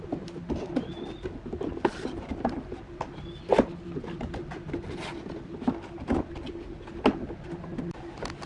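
Thin pine strips handled and laid against wooden guide blocks on a plywood bending form: irregular light knocks and clicks of wood on wood, over a faint steady hum.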